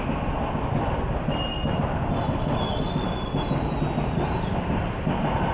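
Motorcycle riding slowly through busy street traffic: steady engine and road noise with wind buffeting the microphone, and faint high tones, such as a distant horn, around one and a half to two and a half seconds in.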